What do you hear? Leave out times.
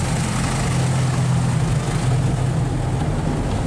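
Automatic tunnel car wash heard from inside the car: water and foam spraying over the windshield on top of a steady low machinery hum.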